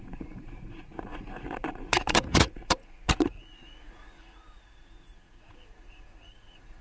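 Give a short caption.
Wind rushing over a camera microphone during a tandem paraglider launch run.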